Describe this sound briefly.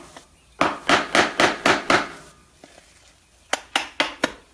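A hammer driving a wood chisel into a wooden door jamb to cut the recesses for the door hinges.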